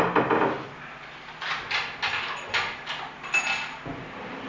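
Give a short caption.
Doors of a laminated plywood wardrobe with Godrej fittings being opened by hand: a knock.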